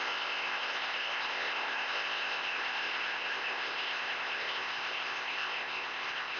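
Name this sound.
applause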